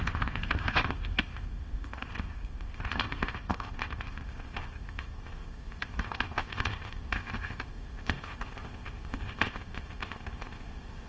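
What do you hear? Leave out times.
Typing on a computer keyboard: an irregular run of keystroke clicks with short pauses, over a steady low background rumble.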